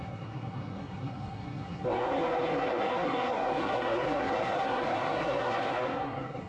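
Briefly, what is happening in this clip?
BNSF ES44C4 locomotive with a Nathan K5HLL five-chime air horn blowing four blasts, long, long, short, long: the grade-crossing signal. The last blast drops in pitch as the locomotive passes.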